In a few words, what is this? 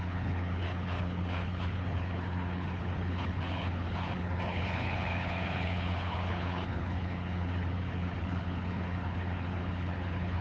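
airplane engine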